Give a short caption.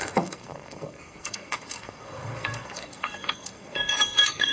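Steel hook and chain of a chain hoist being hung on a lifting sling.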